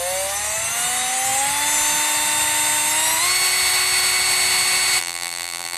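Handheld power drill motor whining as it speeds up, rising in pitch and then holding steady, stepping up in pitch again about three seconds in, and cutting off suddenly near the end, while a small bit drills out the old emblem's plastic mounting pins in the steering-wheel airbag cover.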